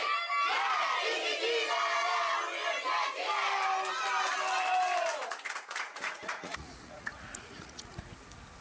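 A team of young women footballers shouting and chanting together, many voices at once, then a burst of clapping about five seconds in. After that only a quieter low outdoor rumble remains.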